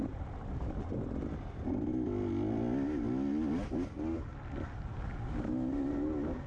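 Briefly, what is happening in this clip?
Enduro dirt bike engine, heard from on board, revving up and dropping back over and over as the rider works the throttle along the trail.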